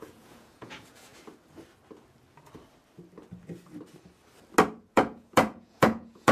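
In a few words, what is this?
hammer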